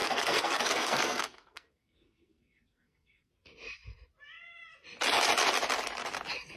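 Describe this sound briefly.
Two bursts of loud, rapid rattling noise.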